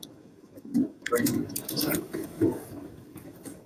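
A quick run of sharp clicks and taps close to the microphone, thickest between about one and two and a half seconds in, over a faint murmur of voices in the room.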